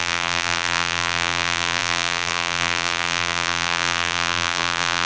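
Steady rain falling: an even hiss with scattered drop ticks, over a low rumble.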